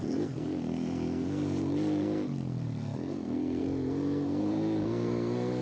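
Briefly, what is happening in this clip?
Dirt bike engine revving up and down as it is ridden, its pitch rising and falling with the throttle.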